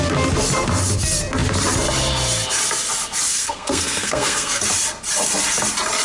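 A bare hand rubs and sweeps icing sugar across the bottom of a dark metal baking pan, dusting it: a dry, scratchy rubbing in irregular strokes.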